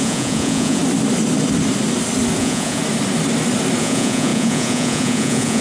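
WD 2-10-0 steam locomotive 90775 standing at the head of its train with steam up, giving a steady low rumble and hiss.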